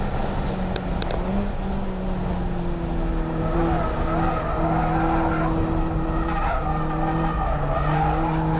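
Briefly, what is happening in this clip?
Renault Sandero RS engine heard from inside the cabin, running hard at high revs on a race track. The pitch holds, drops and climbs again as the car brakes, shifts and accelerates out of corners, with tyres squealing through the turns.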